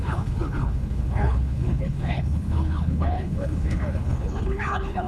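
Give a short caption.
Voices talking over the steady low rumble of an idling MARTA city bus at the curb.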